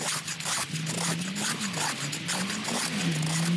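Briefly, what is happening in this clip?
Knife blade shaving thin curls off a sycamore stick to make feather sticks: repeated short scraping strokes of steel on damp wood.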